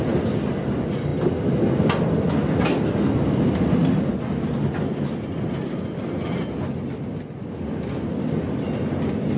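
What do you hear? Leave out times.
Freight train wagons rolling past close by: a steady rumble of steel wheels on rail, with scattered clicks as wheels pass over the track.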